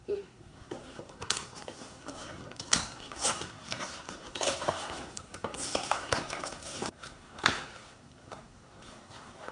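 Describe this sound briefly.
Clear plastic and cardboard toy packaging crinkling, rustling and snapping in irregular bursts as a plush toy is pulled out of its window box.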